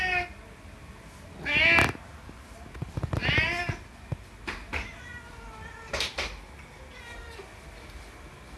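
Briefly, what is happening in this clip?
An animal calling several times.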